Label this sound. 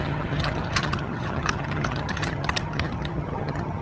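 cat eating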